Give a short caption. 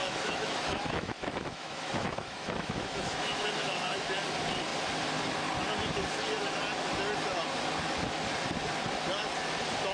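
Honda Gold Wing motorcycle at highway speed: steady wind rush on the microphone and road noise over the even drone of its engine.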